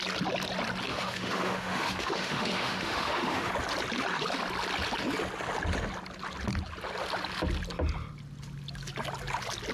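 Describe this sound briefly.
Kayak paddling: a double-bladed paddle dipping and splashing in lake water, stroke after stroke.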